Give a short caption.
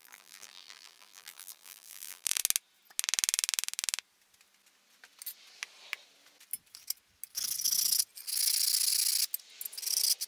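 Workshop handling sounds: scraping and rubbing.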